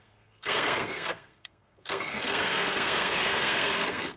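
Impact wrench run in two bursts, a short one about half a second in and a longer one of about two seconds, driving a rusted 15 mm fuel-tank bolt back in and out. The bolt is being worked loose after a soak in penetrating oil.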